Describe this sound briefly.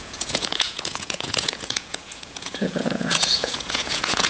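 Small clear plastic zip-seal bag crinkling and rustling in the hands as a damp paper towel is stuffed into it, a dense irregular crackle throughout.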